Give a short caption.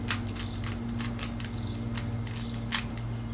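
Rubik's Cube being turned by hand: irregular plastic clicks and clacks as its layers are twisted round, over a steady low hum.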